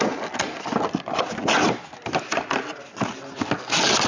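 Plastic wrapper and card packs being handled on a table: a quick run of crinkles, scrapes and rustles, with a louder crinkle near the end.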